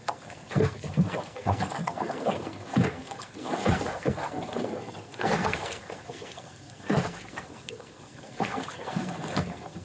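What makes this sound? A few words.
boat hull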